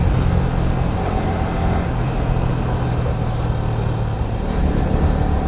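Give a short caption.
Motorcycle engine accelerating hard.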